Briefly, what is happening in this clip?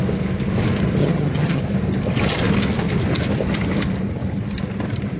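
Car running slowly over a rough, rocky dirt track: the engine gives a steady low hum, with frequent irregular clicks and knocks from stones and gravel under the tyres and the body rattling, heard from inside the cabin.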